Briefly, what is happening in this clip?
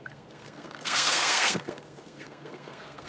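Food and utensil handling in a kitchen.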